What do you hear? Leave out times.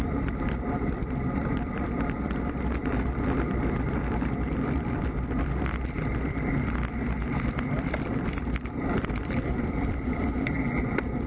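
Steady rushing wind and road noise from a road bicycle ridden at speed.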